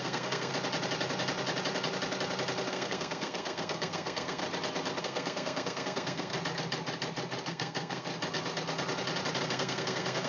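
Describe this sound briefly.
CNY computerized embroidery machine stitching a design: a rapid, even needle clatter with the motor's steady hum underneath.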